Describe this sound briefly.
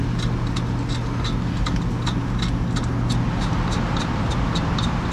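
Metal tools and brake parts clicking and clinking during rear drum-brake and hub work.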